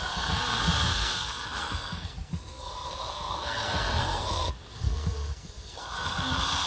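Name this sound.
pig breathing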